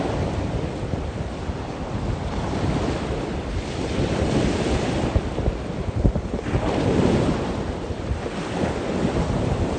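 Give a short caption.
Surf washing on a beach, mixed with wind buffeting the microphone.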